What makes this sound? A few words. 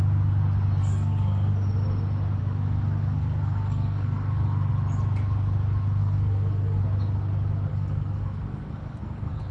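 machine hum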